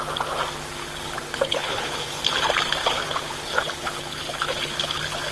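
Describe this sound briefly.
An African elephant investigating the camera at close range.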